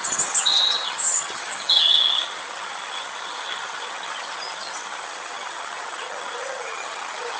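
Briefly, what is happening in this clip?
Garden birdsong: small birds give short, high chirping phrases several times.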